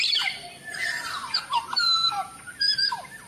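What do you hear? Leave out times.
Black-naped oriole (kepodang emas) calling.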